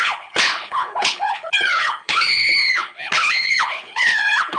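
A woman screaming in repeated high-pitched shrieks as she is beaten, with sharp slaps between the cries.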